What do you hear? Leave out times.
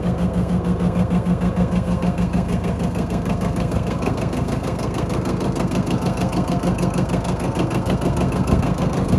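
Yanmar YM2210 compact tractor's diesel engine idling steadily, with a quick, even run of firing pulses.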